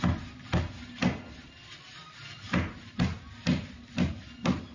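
Hammer driving a nail into wooden shuttering planks: three blows, a short pause, then six more at about two a second.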